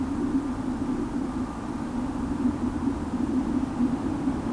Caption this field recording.
I recently went out of my apartment into the streets of an unknown city; one largely without people. Each year, Prague welcomes millions of visitors. They swarm the attractions, they choke the streets. They guzzle the beer and drop wads of cash on tasteless trifles. Some swoon at the complete Baroqueness of the city; some leave grafitti on the precious monuments. Sometimes, they carelessly laugh at things taken seriously by Praguers, and sometimes they stand in awe at things the locals find banal. Today, it is as if a tornado has come and swept them all away. Not just the visitors, but the locals, too. By government decree, beginning at midnight 16 March, 2020, anyone without a valid reason to be out in public must stay at home. It is for our own safety, and the safety of others. The evening before that, I went out one last time before the curtain is drawn. The planet Venus, bright enough to cast a shadow, hangs in the northern sky.